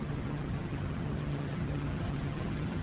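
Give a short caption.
Steady wind buffeting the microphone over the rush of a wide river.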